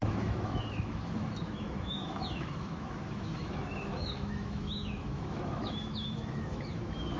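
Small birds chirping in short, quick, falling notes, repeated irregularly over a steady background hiss.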